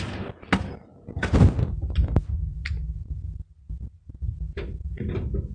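Irregular knocks and thumps, about eight of them, the loudest about one and a half seconds in, over a low rumble: handling noise from a phone held at arm's length by someone on the move.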